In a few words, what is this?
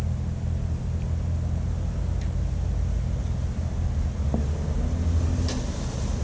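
rumble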